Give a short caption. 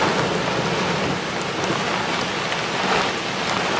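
Heavy rain from a severe thunderstorm pouring steadily.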